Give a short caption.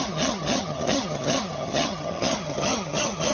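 Nitro RC buggy's glow engine running.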